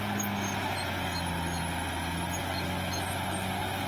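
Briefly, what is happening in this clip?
Caterpillar D6R XL bulldozer's diesel engine working at steady high revs.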